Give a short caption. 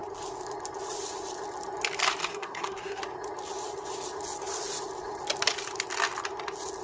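Gravel stones dropped by hand into the metal dump bed of a Huina 1573 RC dump truck, clattering in a string of sharp clicks.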